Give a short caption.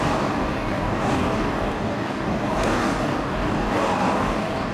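Steady road traffic noise with vehicles swishing past.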